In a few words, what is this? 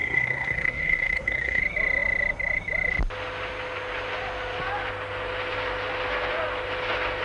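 insects, machine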